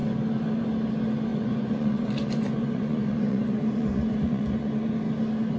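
A steady low hum from a running kitchen appliance. Over it come a few light clicks and soft knocks as a silicone spatula puts a pat of butter into a stainless steel frying pan.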